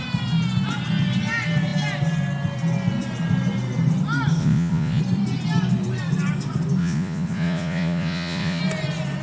W Fort St, Detroit, MI, USA - street
Michigan, United States